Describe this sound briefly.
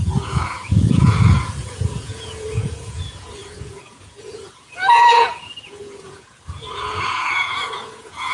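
Backyard poultry calling: scattered short calls from chickens and young birds.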